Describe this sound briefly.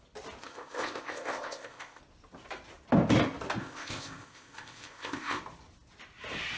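Household items being handled at an open cabinet drawer: plastic organizer trays and coffee pods rattling and knocking.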